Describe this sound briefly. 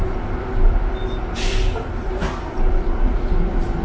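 Inside a city bus: the steady low rumble of the bus running.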